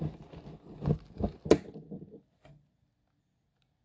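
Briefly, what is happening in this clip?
Dry rustling and crackling of aspen shavings bedding being stirred, with scattered sharp clicks.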